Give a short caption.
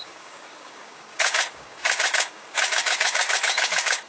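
A camera shutter firing in continuous bursts.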